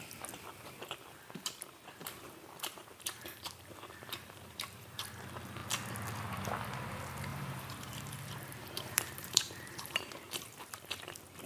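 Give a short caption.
Close-miked eating: a person biting and chewing crisp fried food with panta bhat (soaked rice), giving many irregular crunches and wet chewing sounds.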